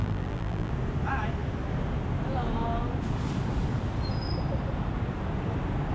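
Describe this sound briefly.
Street traffic of motorbikes and cars running steadily close by, a dense low engine rumble.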